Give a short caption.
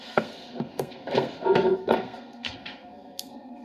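Tiny 2.5 mm neodymium magnet balls clicking against one another as fingers press and reshape a cube of them, rounding its edges.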